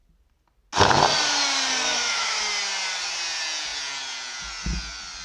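Circular saw's brushed motor switched on about a second in, then spinning down with a steadily falling whine, with a couple of low knocks near the end. The brushes spark badly at the commutator, which the owner puts down to a half-eaten commutator segment shorting in the rewound armature.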